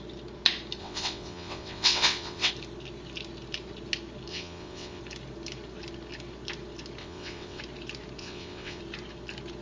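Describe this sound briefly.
A Pembroke Welsh Corgi chewing a dried buffalo trachea, its teeth cracking and crunching the hard, ridged cartilage in irregular bursts of sharp crunches.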